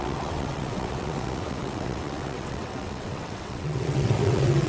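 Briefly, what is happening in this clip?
Racing jet boat running hard up through river rapids.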